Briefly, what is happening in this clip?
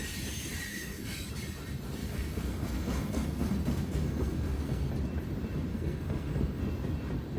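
Freight train cars rolling past at close range: a steady rumble of steel wheels on the rails, with high-pitched wheel squeals breaking in several times.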